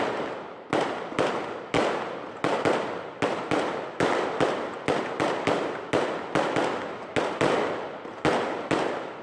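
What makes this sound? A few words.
fireworks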